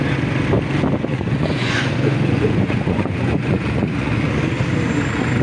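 Motorcycle engines running steadily in moving road traffic, with road noise.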